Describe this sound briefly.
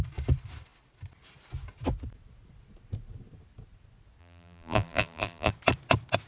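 Short separate bursts of scraping and rubbing noise, cut apart by spells of dead silence.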